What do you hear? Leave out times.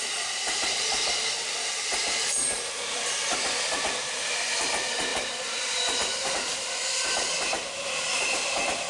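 A JR Yokosuka Line electric commuter train passes close by, its wheels clicking irregularly over the rail joints.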